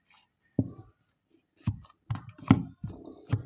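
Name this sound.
slime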